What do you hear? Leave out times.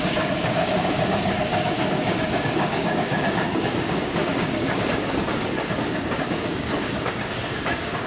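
Steam-hauled train of a TKt48 tank locomotive and vintage coaches passing over a level crossing.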